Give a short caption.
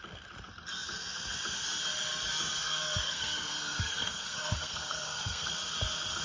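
Handling noise of a phone held with a finger over it.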